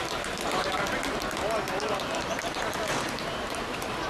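Running footsteps of several players on a hard outdoor court: many quick, sharp steps, with faint voices calling across the pitch.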